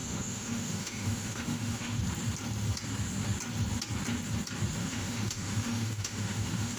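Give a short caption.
Bamboo skewer shaving machine running with bamboo strips feeding through its rollers and cutters: a steady crackling scrape full of small clicks over a constant machine hum.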